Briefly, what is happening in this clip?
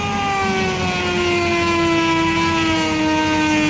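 Handheld rotary tool with a small abrasive bit sanding the metal body of a diecast model car: a steady motor whine that wavers and dips in pitch as the bit is pressed against the metal.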